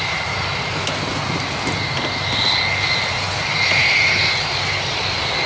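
Tractor engine running steadily while working a field, heard as a faint, steady drone.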